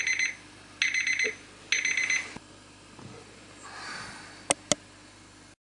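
A morning alarm beeping in three short bursts of rapid high beeps, about a second apart. A soft rustle follows, then two quick clicks a little after four and a half seconds in.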